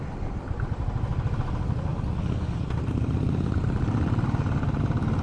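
Royal Enfield Classic 350's single-cylinder engine running under way at road speed, a rapid, even exhaust beat heard from the rider's seat.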